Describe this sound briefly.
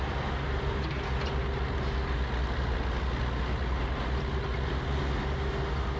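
Engines of vintage cable-operated power shovels running under load as they dig.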